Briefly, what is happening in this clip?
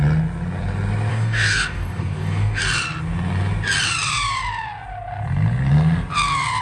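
Dump truck's diesel engine revving hard in repeated bursts under load, its wheels stuck on a slippery patch of sand and mud and puffing black smoke. A high whistle slides down in pitch after several of the revs.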